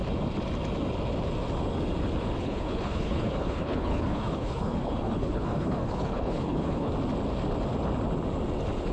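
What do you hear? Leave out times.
Wind rushing over the microphone of a handlebar-mounted GoPro on a moving road bike, mixed with the rumble of the tyres on a tarmac lane: a loud, steady noise.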